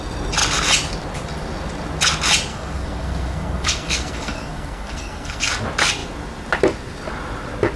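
Highest B600 brushless steering servo making short whirs as it swings the buggy's steering from side to side, about seven quick movements, with a few sharper clicks near the end.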